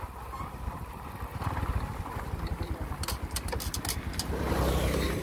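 Motorbike running while being ridden over a rough dirt road, a steady low rumble that rises and falls, with a quick run of sharp clicks about two and a half to three and a half seconds in.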